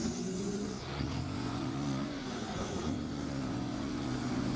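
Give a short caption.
Motorcycle engine under way, heard from on the bike: the revs climb and drop again and again as it is accelerated through the gears.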